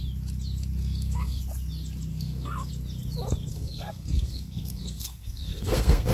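Small birds chirping, short high chirps repeating about three times a second, with a few lower squeaks between them. A steady low hum runs underneath. A cluster of sharp crackles and rustles comes about six seconds in.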